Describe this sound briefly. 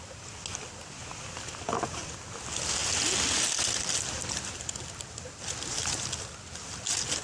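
Rustling and handling noises: hands moving through dry leaves and a bag, picking up a small steel pencil sharpener and a stick of fatwood, with two longer rustles and many small clicks.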